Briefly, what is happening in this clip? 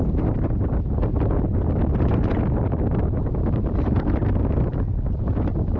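Wind buffeting the microphone: a loud, steady low rumble with frequent crackles.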